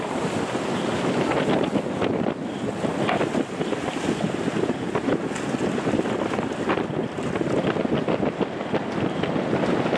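Wind buffeting the microphone over the steady rush of water past a sailing yacht's hull under sail, with short irregular splashes.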